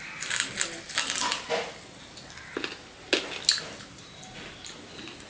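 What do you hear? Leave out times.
Close-miked eating sounds: a man chewing and smacking his lips while eating polao rice with his hand, with fingers working the rice on a steel plate.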